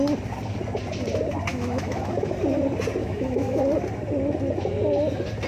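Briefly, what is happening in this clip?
A flock of domestic pigeons cooing over one another as they feed, the low wavering coos going on throughout.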